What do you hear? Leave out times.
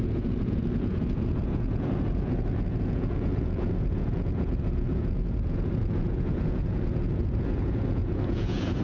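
Ryko SoftGloss XS 2.0 rollover car wash running, heard from inside the car's cabin: a steady low rumble and hum of the machine as its spinning cloth brushes scrub the car.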